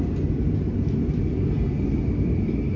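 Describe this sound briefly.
Downtown Line C951 metro train heard from inside the car: a steady low running rumble.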